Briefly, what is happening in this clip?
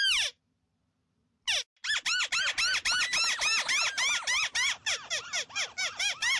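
Crakes calling in fast runs of repeated squeaky, arched notes, each run stopping abruptly with short silent gaps between runs: a looped lure-call recording used to draw paddy-field crakes in.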